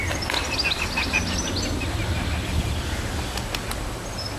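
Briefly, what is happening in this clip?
Small birds chirping in short, scattered calls over a low steady background rumble.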